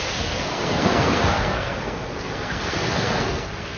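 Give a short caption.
Sea waves breaking and washing onto the shore.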